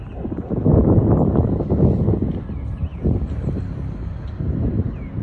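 Wind buffeting the phone's microphone: an irregular low rumble in gusts, loudest from about a half to two seconds in.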